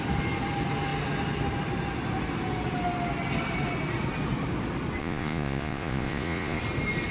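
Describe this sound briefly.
Electric train running with a steady rumble of wheels on rails.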